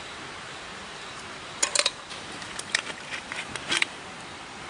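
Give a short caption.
Metal cookware clinking and knocking: pot lid, tofu bowl and a titanium cup handled in turn, with hot dashi broth poured from the pot into the cup of sake.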